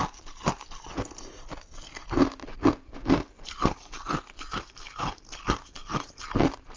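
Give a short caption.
Freezer frost being bitten and chewed close to the microphone.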